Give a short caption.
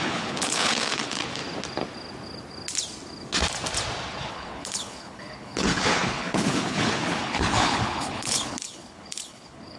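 Aerial fireworks display.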